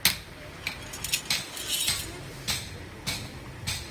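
Steady hammering: sharp, ringing metallic strikes about every two-thirds of a second.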